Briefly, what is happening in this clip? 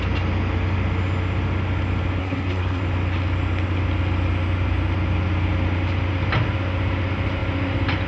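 Heavy diesel earthmoving machinery runs steadily: a Caterpillar bulldozer and an excavator working sand.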